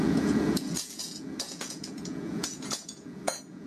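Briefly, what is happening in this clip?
Steady roar of a gas forge burner.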